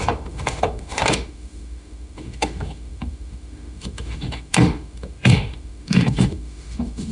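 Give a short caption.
Scattered small clicks, taps and scrapes of a screwdriver and fingers working at the screw terminals of a plastic thermostat wall plate as the wires are loosened and pulled free.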